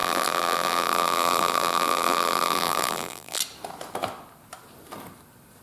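Hot air gun on a low setting running steadily, a blowing hiss with a high steady tone, switched off about halfway through; a few light clicks and knocks follow.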